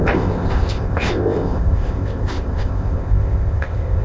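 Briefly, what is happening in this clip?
Sheet-metal gutter piece being handled and worked: a few separate knocks and clanks.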